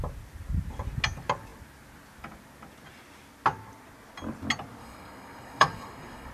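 Steel lug wrench clicking and clinking against the lug bolts and wheel of a VW bus as the bolts are checked for tightness. It is a scattering of sharp metallic clicks, the loudest two about three and a half and five and a half seconds in, one of them ringing briefly.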